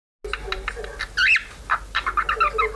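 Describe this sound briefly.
Budgerigar warbling and chattering.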